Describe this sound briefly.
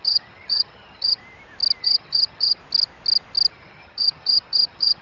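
A cricket chirping.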